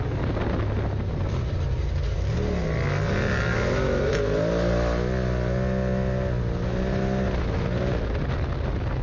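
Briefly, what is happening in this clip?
Side-by-side UTV engine heard from inside the open cab while driving a dirt trail, its revs rising and levelling off again and again as the throttle is worked, over a constant rumble of the ride.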